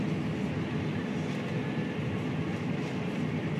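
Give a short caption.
Combine harvester running steadily while harvesting, heard from inside the cab: a loud, even engine and threshing drone.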